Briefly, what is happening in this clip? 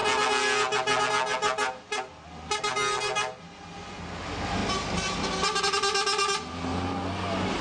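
Heavy trucks (Scania, DAF and MAN tractor units) driving past one after another and sounding their horns.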